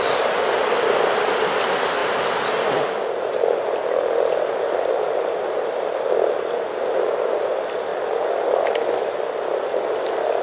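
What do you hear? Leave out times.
Breeding chorus of many frogs croaking together at a spawning pond, a dense, steady low purring.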